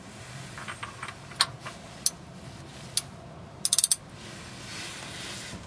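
3/8-inch-drive ratchet clicking as it turns a 22 mm deep socket on the oil cooler's centre bolt: a few separate clicks, then a quick run of clicks about three and a half seconds in.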